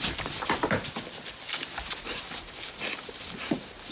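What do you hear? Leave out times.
Zwartbles lambs bleating.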